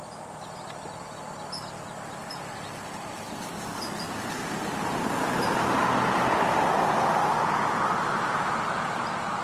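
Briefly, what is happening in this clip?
Distant diesel engines of dump trucks and an excavator running steadily in the open.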